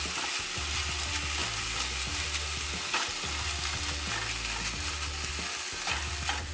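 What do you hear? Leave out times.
Ground turkey sizzling in a hot nonstick skillet, with a plastic slotted spatula chopping and scraping it against the pan in repeated short strikes.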